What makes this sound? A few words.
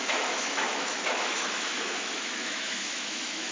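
factory machinery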